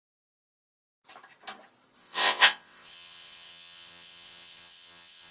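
A few short scratching strokes of a marker drawn along a square on a steel bar, then an angle grinder's abrasive disc grinding the steel bar, a steady faint hiss that cuts off suddenly near the end.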